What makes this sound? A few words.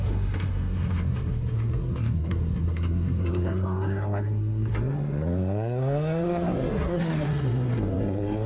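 buggy engine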